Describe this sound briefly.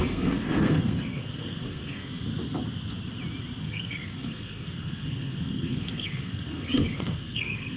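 Many short, high chirping calls from small wild animals, scattered irregularly over a steady high hiss and the low even rush of running water from the dam's chute.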